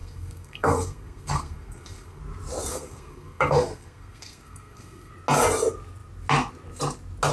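A spatula scraping and stirring a thick gram-flour and onion mixture (zunka) in a nonstick pan, in about eight irregular strokes. It is folding in a fresh tempering of fried garlic and dried red chillies.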